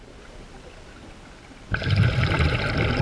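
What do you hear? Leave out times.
A scuba diver breathing through a regulator underwater.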